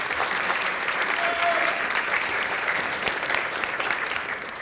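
Audience applauding, dense and steady, fading out near the end.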